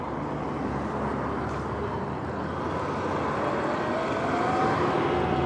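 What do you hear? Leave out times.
Sur-Ron X electric dirt bike's motor whining, its pitch rising and falling several times as the bike speeds up and slows, over wind and tyre noise.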